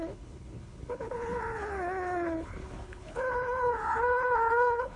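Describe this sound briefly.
Newborn Labrador retriever puppy whining.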